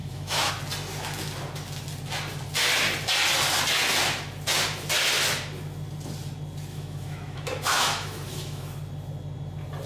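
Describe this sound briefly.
Stick welding arc on steel pipe with cellulosic 6010/8010 electrodes, run downhill.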